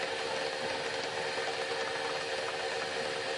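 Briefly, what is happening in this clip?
Electric meat grinder running steadily with an even motor hum and whir as it minces cooked pork and vegetables.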